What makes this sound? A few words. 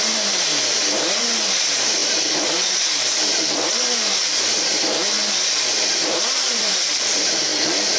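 motorcycle engine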